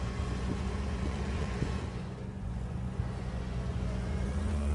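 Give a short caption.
Jeep Cherokee XJ engine running steadily at low throttle as the Jeep crawls over a tree stump on a steep dirt climb.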